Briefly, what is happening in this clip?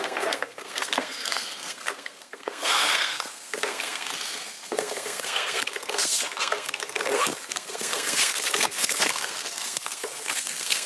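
Irregular knocks, clicks and rustling from people moving about and handling things in a small room, with faint voices now and then.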